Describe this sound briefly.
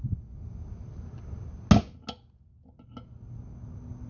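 Big hammer striking a brass drift set on a wheel stud, driving the pressed-in stud out of a GM 14-bolt full-floater hub and brake drum.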